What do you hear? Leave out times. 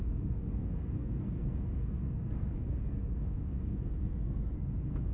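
Steady cabin rumble inside an Airbus A321neo airliner, engine and airflow noise, with a faint steady hum above it.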